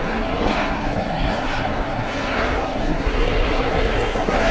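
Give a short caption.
Single-engine light plane's piston engine and propeller running throughout, with no gaps.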